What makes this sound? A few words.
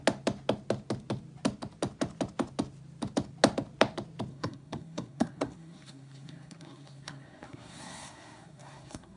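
ink pad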